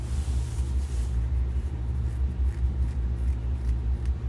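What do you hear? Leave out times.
Steady low rumble with a constant hum, typical of an engine running.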